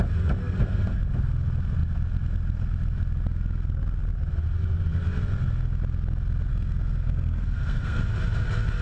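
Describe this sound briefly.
Engine held at high revs through a burnout, with the rear tyres spinning and squealing on the pad, heard from inside the cab. It runs loud and steady, with no let-up.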